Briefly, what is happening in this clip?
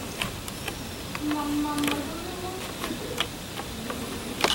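Scattered small clicks and taps of fingers pushing rubber bands down over the pegs of a plastic bracelet loom, irregular throughout.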